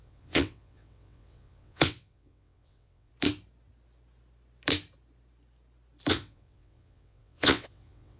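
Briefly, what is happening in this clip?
Slime being stretched, folded and squeezed by hand, with dense crackling and popping as air pockets burst. Later come two sharp pops.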